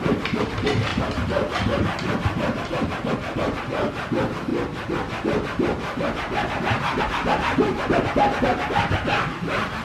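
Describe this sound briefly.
Hand scrubbing a wall with a cleaning pad, a continuous scratchy rubbing in quick back-and-forth strokes as grime is wiped off the wall.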